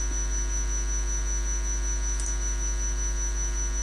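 Steady low mains hum with a thin high-pitched whine above it, from the recording setup, and one faint tick a little past halfway.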